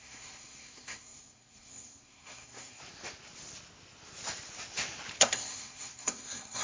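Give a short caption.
Petrobond foundry sand being rammed and worked in a steel moulding flask on a steel bench.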